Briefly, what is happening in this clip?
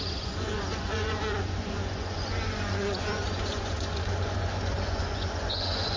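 Mason bees buzzing in flight around their nest holes. The faint buzz comes and goes and wavers in pitch as bees pass close and away. A few short, high bird chirps sound now and then.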